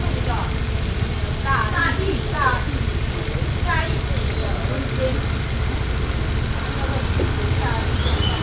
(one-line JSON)
{"title": "新興路42號, Hengchun Township - In front of the restaurant", "date": "2018-04-02 16:15:00", "description": "In front of the restaurant, traffic sound, At the intersection", "latitude": "22.00", "longitude": "120.75", "altitude": "26", "timezone": "Asia/Taipei"}